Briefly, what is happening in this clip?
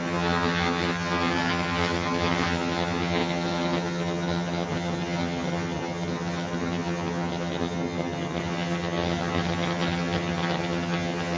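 Quadcopter drone's motors and propellers running steadily in flight, a hum with a stack of higher overtones.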